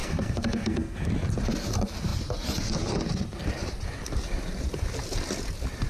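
Mountain bike rolling over a rough forest trail: a steady low rumble from the tyres and frame, full of knocks and rattles, with wind buffeting the bike-mounted camera's microphone.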